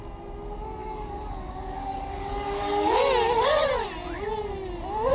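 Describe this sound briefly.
Brushless motors and propellers of an OFM Hyper 330 racing quadcopter in flight, heard from on board: a whine that rises and falls in quick swoops as the throttle changes.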